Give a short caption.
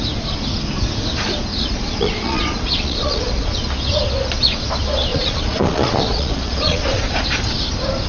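Small birds chirping continuously and chickens clucking now and then.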